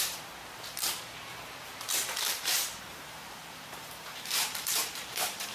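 Golden retriever sniffing in short, sharp bursts: a few spaced sniffs, then a quicker run of them over the last second and a half.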